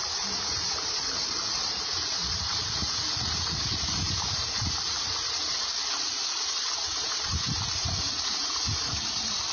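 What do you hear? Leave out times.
Water sheeting down a tall water wall into a basin, with a row of small fountain jets splashing at its foot: a steady rushing and splashing.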